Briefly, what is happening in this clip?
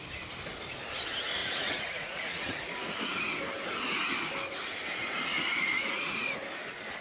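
Radio-controlled race cars running laps, their motors whining in pitches that rise and fall as the cars speed up and slow down through the corners.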